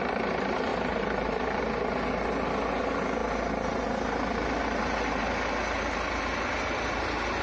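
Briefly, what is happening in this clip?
Light helicopter with a ducted tail rotor flying low overhead on its approach to land: a loud, steady turbine and rotor sound with a fast, even thud of the blades.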